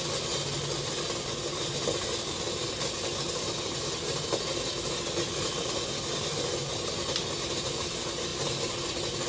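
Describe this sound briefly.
Steamer pot of water boiling on a gas burner: a steady hiss of steam.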